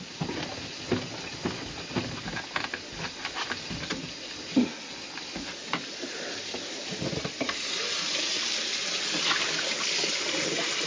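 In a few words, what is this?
water tap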